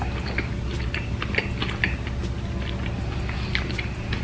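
A man chewing a bite of hot dog on a soft bun, with many small wet mouth clicks, over a low steady hum.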